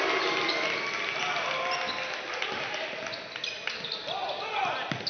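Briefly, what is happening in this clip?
Live basketball game sound in a large gym: a basketball bouncing on the hardwood court amid echoing voices of players and spectators.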